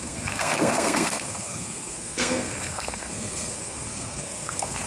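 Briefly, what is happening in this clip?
Water splashing and sloshing as a cast net is gathered and lifted out of shallow river water, over a steady background hiss.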